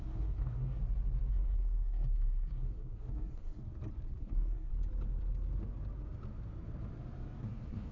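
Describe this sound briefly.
A car driving on a wet road, heard from inside the cabin: a steady engine and tyre noise that swells and eases a little with speed.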